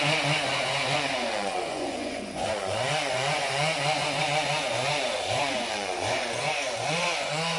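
Chainsaw running and cutting through the branches of a felled tree, its engine pitch rising and falling as it revs and bogs in the wood, with a short drop in revs about two and a half seconds in.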